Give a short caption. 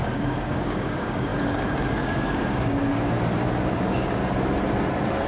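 Vehicle in motion heard from inside the cabin.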